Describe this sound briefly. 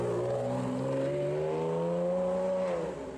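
Ferrari Enzo's V12 accelerating.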